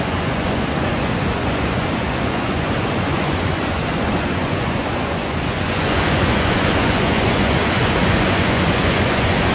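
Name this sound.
river rapids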